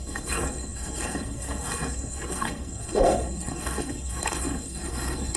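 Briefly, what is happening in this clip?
A cow being milked by hand into a steel pail.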